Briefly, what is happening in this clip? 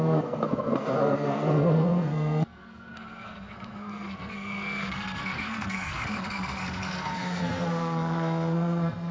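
Škoda Fabia R5 rally car's 1.6-litre turbocharged four-cylinder engine driven hard, its pitch climbing through the gears and dropping on lifts and braking. It comes as several separate passes, each breaking off abruptly into the next.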